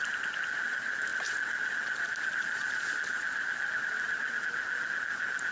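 Steady, high-pitched chirring of night insects, with the campfire crackling and popping now and then, one sharper pop about two seconds in.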